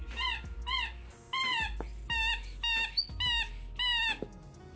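Dog whining in a rapid series of short, high-pitched cries, each rising and falling in pitch, about two or three a second.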